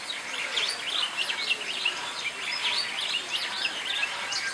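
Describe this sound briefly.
Birds chirping.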